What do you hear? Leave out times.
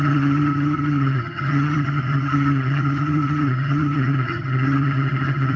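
Invertix 3D quadcopter's electric motors and propellers humming steadily as it hovers, loud and close because the camera is strapped to its frame; the pitch wavers slightly as the motors adjust.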